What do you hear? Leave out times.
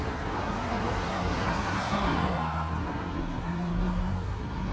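Street traffic.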